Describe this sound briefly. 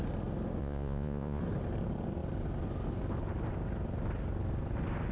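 Rental go-kart engine running hard under race load, heard from a camera mounted on the kart, with a steady dense drone whose pitch rises and falls a little as the kart goes through the corners.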